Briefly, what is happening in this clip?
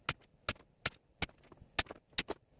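Pin nailer driving pins through a solid-wood edge band into the edge of a plywood panel to hold the glued banding.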